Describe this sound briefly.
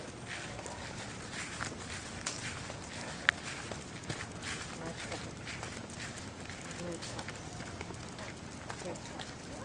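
Walking sounds of a person and two Jack Russell terriers on a concrete sidewalk: a constant patter of small clicks and steps over a low steady hum.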